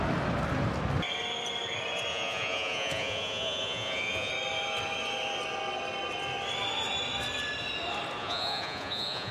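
Handball game sound in a packed arena: loud crowd noise at first, then after an abrupt change about a second in, the ball bouncing on the court and players' shoes squeaking, over a din of high, drawn-out tones from the stands.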